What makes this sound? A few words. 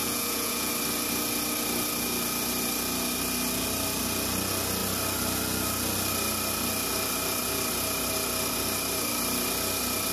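electric drill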